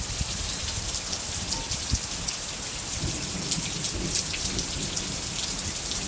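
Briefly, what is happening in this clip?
Steady rain falling, with many sharp ticks of single drops close by over an even hiss.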